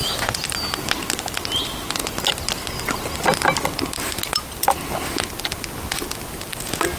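A metal fork tapping and scraping against a frying pan as potato slices are lifted and turned: irregular light clicks, the loudest a pair a little past the middle.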